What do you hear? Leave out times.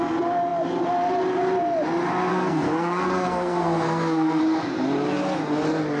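Modified sedan race-car engines racing close together, revving hard and easing off through the corners, so the engine note keeps rising and falling.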